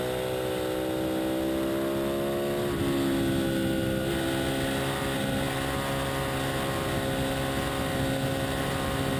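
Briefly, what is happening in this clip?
Ducati 848's L-twin engine at racing speed.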